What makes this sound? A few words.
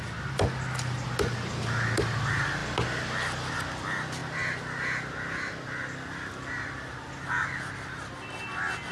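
knife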